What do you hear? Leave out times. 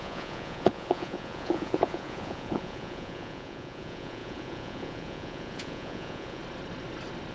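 Ford Bronco crawling slowly over a rough dirt trail: a steady vehicle rumble with wind-like noise.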